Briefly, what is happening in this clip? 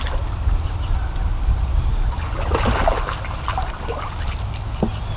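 Steady low rumble of wind buffeting the microphone, with scattered light clicks and rustles over it.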